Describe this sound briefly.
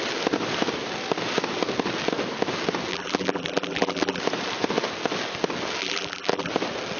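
Aerial fireworks display: a dense, unbroken barrage of crackling, popping bursts and launches from many shells and comets going off at once, with now and then a short faint whistle.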